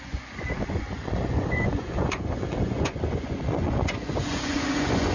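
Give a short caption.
Subaru Crosstrek's flat-four engine idling, a steady low hum heard inside the cabin.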